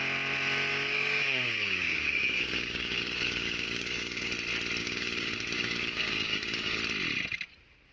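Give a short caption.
Echo 23 cc two-stroke engine of a backpack power sprayer running.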